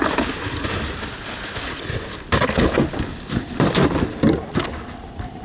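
A snowboard scraping as it slides down a stone ledge, then running footsteps crunching in snow, with heavy thumps about two and a half, three and a half and four and a half seconds in. A faint rising tone comes in near the end.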